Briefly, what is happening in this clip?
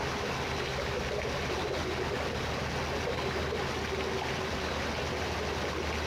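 Steady trickle of running water.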